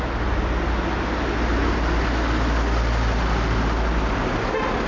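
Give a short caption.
Street traffic: cars passing on a town road, a steady rush of engine and tyre noise with a low rumble underneath.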